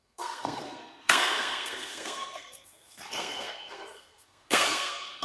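Badminton rackets striking a shuttlecock in a rally: about five sharp pinging hits, roughly a second or so apart, each echoing in a large hall.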